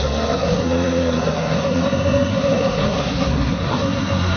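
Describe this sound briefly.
Diesel engine of a Tigercat 635D six-wheel skidder working under load, its pitch rising and falling over and over as it pushes slash with its blade. Heard from inside the cab of another machine.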